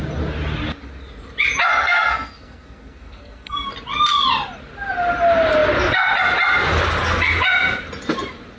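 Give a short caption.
A dog barking repeatedly.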